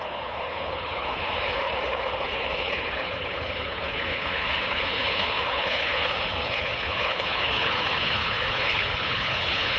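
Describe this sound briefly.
F/A-18 fighter jet engines at takeoff power.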